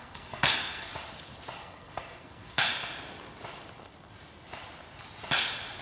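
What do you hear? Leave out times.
Airsoft rifle shots.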